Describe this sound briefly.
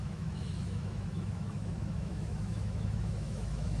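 Steady low rumble with a hiss over it: outdoor background noise.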